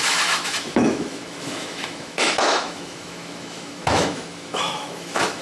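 Flour being poured and swept by hand across a metal cookie sheet with a soft rustling hiss, followed by about five sharp knocks and claps, two in quick succession. These are the dough being set down on the sheet and floury hands being clapped clean.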